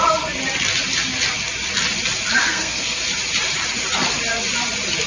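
A steady hiss with faint voices in the background.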